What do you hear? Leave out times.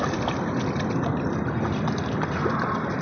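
Small, irregular splashes of a schipperke's legs wading through shallow seawater, over a steady hiss.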